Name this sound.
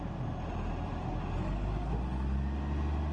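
garbage truck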